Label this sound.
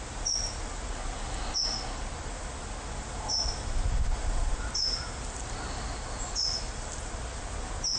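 animal call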